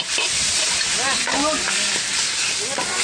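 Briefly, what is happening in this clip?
Fried prawns sizzling in hot oil while they are pushed out of a wok into a steel bowl, with metal scraping clicks and short squeaks.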